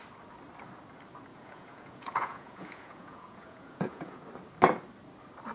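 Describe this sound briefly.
Scattered small clicks and rustles of electrical wires and plastic connector parts being handled.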